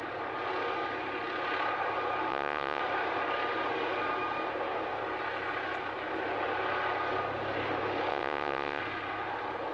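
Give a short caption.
MD900 Explorer police helicopter, a twin-turbine NOTAR type with no tail rotor, flying low overhead. Its rotor and turbine engines make a steady low hum with a higher whine, swelling and easing gently in loudness as it turns.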